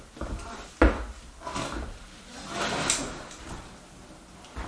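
Knocks, thumps and scraping as boxes and a hand truck are handled and moved across a plywood floor, with the loudest bang about a second in.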